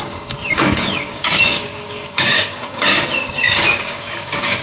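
People eating at a table: scattered small clicks, smacks and rustles of food picked up and chewed by hand. A few short falling chirps sound faintly in the background, about half a second in and again after three seconds.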